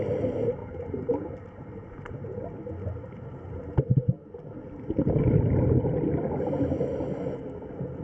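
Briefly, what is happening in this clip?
Underwater recording of a scuba diver breathing through a regulator.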